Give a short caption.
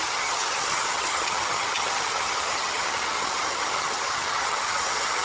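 Steady, distant rushing roar of an ATR 72-600 turboprop airliner's engines as it rolls along the runway after landing.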